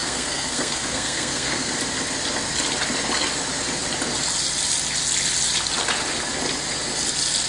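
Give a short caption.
Kitchen tap running into a sink in a steady stream, with a few light clinks.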